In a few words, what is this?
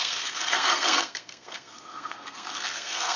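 knife cutting paper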